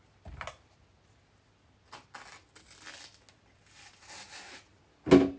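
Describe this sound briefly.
Bananas being peeled by hand: skin tearing and rustling in short strokes, broken by a few sharp knocks of handling.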